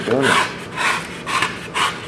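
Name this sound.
knife cutting foam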